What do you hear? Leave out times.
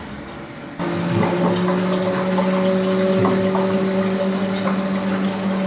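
Toilet flushing with rushing water.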